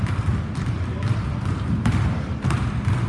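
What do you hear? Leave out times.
A basketball being dribbled and bounced on a hardwood gym floor, with repeated irregular thuds and a few brief sneaker squeaks. Underneath runs a steady low hum from a large floor fan.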